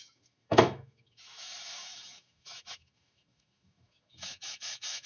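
A sharp knock a little under a second in, then hissing sprays of aerosol carburetor cleaner onto an A/C line fitting: one longer burst, and near the end a quick run of about seven short bursts.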